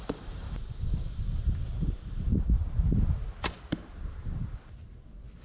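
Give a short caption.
Hand-made Osage orange longbow, drawing 61 pounds, being shot again and again.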